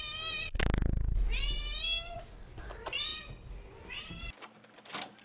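House cat meowing repeatedly: four drawn-out meows that bend up and down in pitch. A loud low bump about a second in, and a few short knocks near the end.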